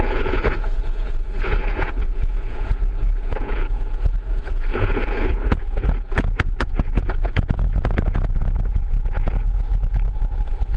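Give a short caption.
Water ski planing across the water, recorded from a camera mounted on the ski: a steady heavy low rumble with hissing surges of spray against the ski.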